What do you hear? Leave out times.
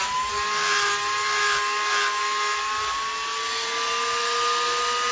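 A small bench-mounted rotary tool whines steadily while its upright bit grinds the edge of a carbon fiber plate, with a grinding hiss over the motor. The whine dips in pitch several times.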